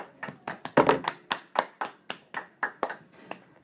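Hand clapping as a short round of applause: sharp, even claps at about four a second, stopping shortly before the end.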